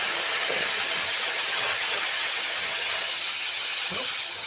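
Firework wheel burning, its fountain drivers giving a steady hiss of spraying sparks.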